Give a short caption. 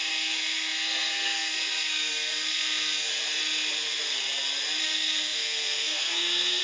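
Chainsaw running at high revs, its pitch sagging and recovering as the load changes.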